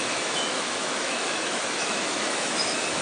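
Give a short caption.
Steady wind noise and hiss picked up by a compact camera's built-in microphone. Faint high chime tones ring now and then.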